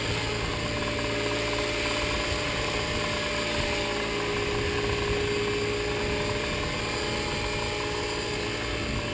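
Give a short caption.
Tarot 450 electric RC helicopter hovering: the steady whine of its motor and rotor, its pitch shifting slightly now and then as the throttle is worked.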